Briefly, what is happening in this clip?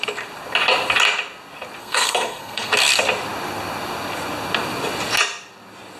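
Metal clinks and clicks of a spark plug socket and wrench being fitted and turned as a new spark plug is screwed into a lawn mower engine.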